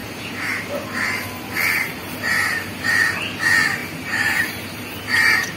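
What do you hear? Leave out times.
A bird calling over and over.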